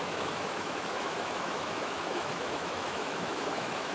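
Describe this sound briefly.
Steady, unbroken rush of running water, even in level throughout.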